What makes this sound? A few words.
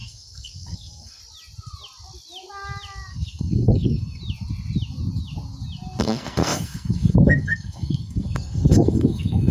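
parrot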